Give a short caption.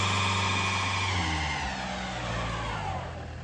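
Diesel London taxi engine held at high revs while a rear tyre spins on the tarmac in a burnout.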